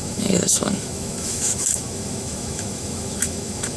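A few faint, sharp clicks of metal tweezers trying and failing to grip a tiny rhinestone bow nail charm, over a low steady background hiss. A short murmur of a voice comes about half a second in.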